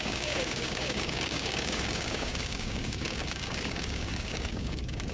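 Rain hitting the windshield of a moving car, heard from inside the cabin, over a steady low rumble of tyres on the wet road and the engine.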